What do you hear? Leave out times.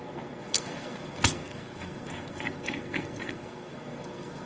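Small tools and parts handled on a workbench during soldering.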